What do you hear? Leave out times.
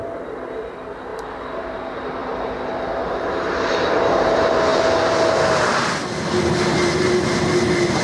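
Eurostar Class 373 high-speed train passing at speed.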